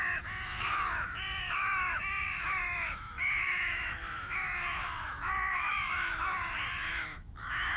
Green Ln, Malton, UK - A gathering of rooks and crows ...
A gathering of rooks and crows ... open lavalier mics clipped to sandwich box ... on the edge of a ploughed field ...
16 October, 07:30